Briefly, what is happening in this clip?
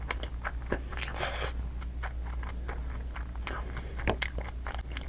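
Close-miked chewing and wet mouth clicks of someone eating rice and curry by hand.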